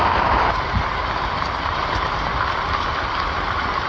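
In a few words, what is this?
rain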